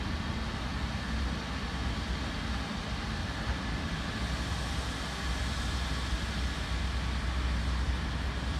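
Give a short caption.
Endeavour-class diesel railcar set running at low speed as it moves off along the platform: a steady low diesel hum.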